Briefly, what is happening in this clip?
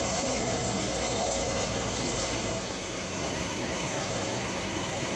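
Engine of a utility bucket truck running steadily at idle, driving the hydraulics as the Altec aerial boom swings and lowers.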